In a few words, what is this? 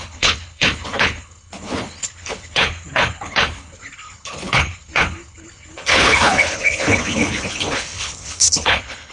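hammer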